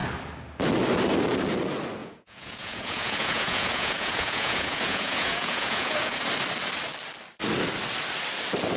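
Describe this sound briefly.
Fireworks crackling and banging in a dense, continuous rattle.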